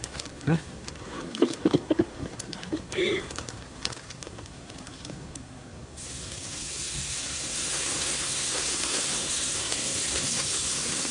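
Plastic zip-top bag crinkling and rustling as marinated steak is pulled out by hand. About six seconds in, a steady sizzle starts suddenly as the steak goes onto the hot gas grill grate.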